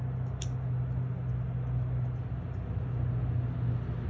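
Steady low mechanical hum, with one faint sharp click about half a second in.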